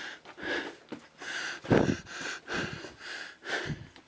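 A person breathing hard and fast close to the microphone, about two breaths a second, with two louder, deeper gasps, one about midway and one near the end.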